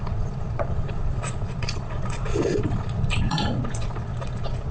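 A person eating boiled noodles with chopsticks: scattered chewing and slurping noises and small clicks, over a steady low hum.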